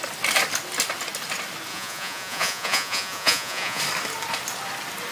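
Kick scooter ridden along a wet tarmac lane, its wheels and frame giving off faint, irregular clicks and rattles.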